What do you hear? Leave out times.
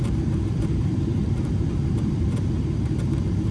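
Boeing 777-300ER's GE90 engines and rushing air heard as a steady, loud, low rumble with a faint even hum, unchanging throughout: the aircraft at high thrust after takeoff.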